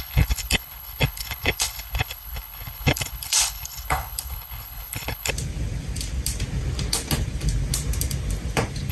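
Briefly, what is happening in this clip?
Scattered small clicks and taps of hands handling beads, needle and thread.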